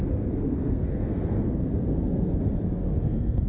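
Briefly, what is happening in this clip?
Steady rush of airflow buffeting the microphone of a camera on a paraglider in flight.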